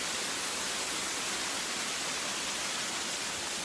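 Waterfall pouring over rock close by: a steady rush of falling water.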